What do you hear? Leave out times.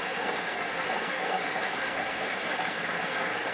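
Mini metal lathe running and turning a workpiece.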